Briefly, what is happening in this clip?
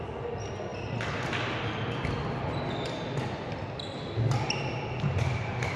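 Badminton rally.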